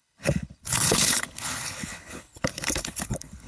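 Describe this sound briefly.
Kitchen knife chopping and slicing vegetables, among them a red bell pepper, on a wooden cutting board.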